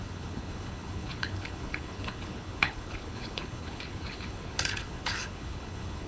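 Dry kibble clicking against the plastic tray of a treat-dispensing feeder as a cat eats from it: a run of small sharp clicks, then two louder rattles about four and a half seconds in.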